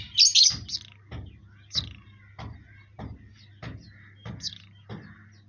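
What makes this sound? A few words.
parrot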